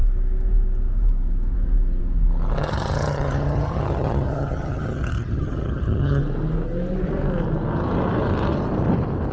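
Car engine running with a steady low drone. About two seconds in, a rush of higher noise joins and the engine's pitch slides up and down.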